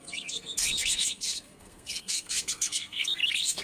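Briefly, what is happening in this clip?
A flock of budgerigars chattering and chirping continuously, a dense mix of quick high chirps that comes in louder and quieter spells.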